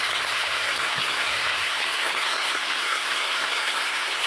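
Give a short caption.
Steady rushing of a mountain river flowing over rocks, with scattered short ticks over it.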